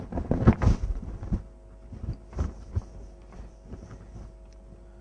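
A whiteboard duster wiping across the board in a run of short rubbing strokes that fade out after about four seconds.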